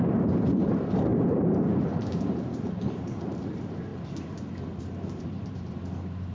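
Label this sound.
thunder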